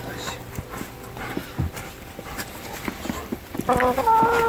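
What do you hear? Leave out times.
Brown hens clucking.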